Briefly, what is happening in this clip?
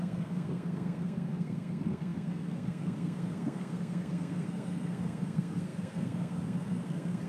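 Vehicle engine idling, a steady low hum.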